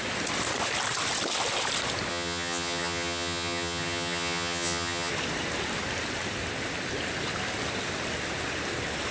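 Steady rush of a fast-flowing creek, with a short burst of splashing about a second or two in as a large trout is lowered into the water by hand for release.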